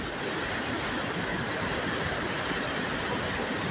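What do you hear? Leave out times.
Steady, loud rushing of a fast-flowing, muddy flash-flood torrent in a hill stream.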